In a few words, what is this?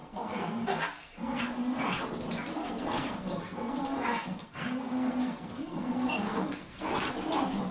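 dog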